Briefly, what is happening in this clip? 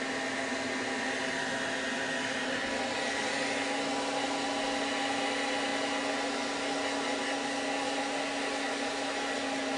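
Handheld hair dryer running steadily, drying damp bangs: a constant rush of air with a steady motor hum.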